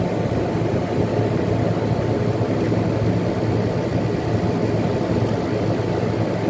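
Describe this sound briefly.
Air conditioner running close to the microphone: a steady fan rush over a low, even hum from the compressor.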